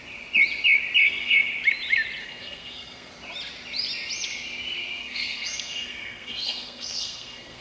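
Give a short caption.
Several small birds chirping and chattering.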